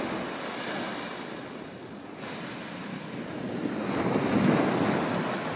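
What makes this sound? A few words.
ocean waves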